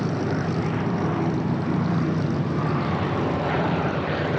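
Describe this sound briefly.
Rolls-Royce Merlin V12 piston engines of Spitfires and Hurricanes flying in formation: a loud, steady propeller drone.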